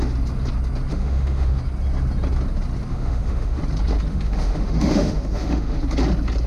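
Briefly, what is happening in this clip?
Suzuki Jimny 4x4 driving slowly over a rough road: a steady engine drone that shifts in pitch a few times as the engine speed changes, with occasional knocks and rattles from bumps.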